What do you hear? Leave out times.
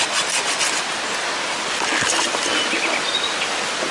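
Folding pruning saw cutting through a dead tree branch.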